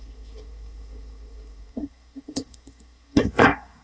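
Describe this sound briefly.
Light, scattered clicks and taps from fingers working a smartphone's charging-port sub-board and its connectors free of the opened frame.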